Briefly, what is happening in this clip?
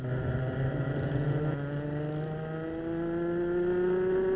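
Racing kart's two-stroke engine heard close from onboard, revving up through its range.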